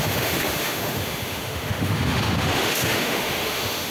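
Wind buffeting the microphone over small sea waves lapping and sloshing in shallow water, a steady rushing noise that swells a little midway.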